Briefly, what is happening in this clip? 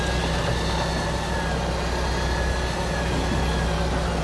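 Fishing boat's engine running steadily with a low hum, over which a thin high whine wavers slightly in pitch.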